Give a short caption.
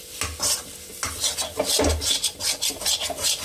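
Metal spatula scraping and stirring thick ground dried-pea (matar dal) paste around a metal kadai in irregular strokes, as the paste is dried out on the heat into a stiff lump.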